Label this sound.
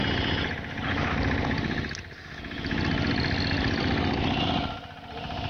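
fishing reel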